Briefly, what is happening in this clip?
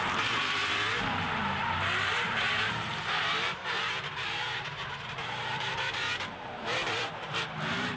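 Drift cars sliding sideways in tandem, their engines revving up and down over and over while the tyres squeal without a break.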